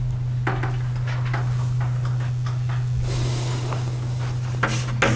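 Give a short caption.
Writing on a lecture board: light rubbing.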